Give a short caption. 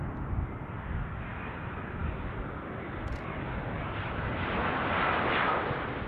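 Boeing 787 Dreamliner landing.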